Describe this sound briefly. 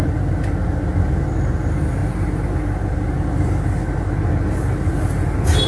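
Kia Seltos idling, heard inside the cabin as a steady low hum.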